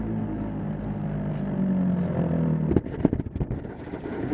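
A model airplane's motor and propeller run steadily, heard from a camera on board. About three seconds in comes a run of sharp knocks and rattles as the plane touches down and bumps across the snow, and the sound stops suddenly near the end.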